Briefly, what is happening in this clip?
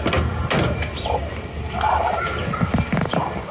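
Poultry giving a few soft, low calls.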